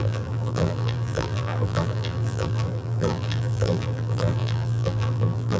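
Sharpening stones on a guided-rod sharpener stroking along a Spyderco Roc Salt's steel edge with very light pressure, only the stones' own weight. Each stroke gives a short light scrape, about one every two-thirds of a second, in an even rhythm.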